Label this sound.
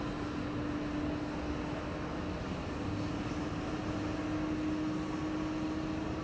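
jet engine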